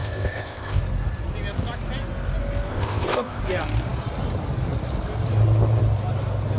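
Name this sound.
car engine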